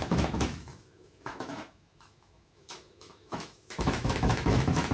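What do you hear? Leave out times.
Paint-covered balloon dabbed and pressed repeatedly against a canvas, the rubber tapping and squeaking in quick runs.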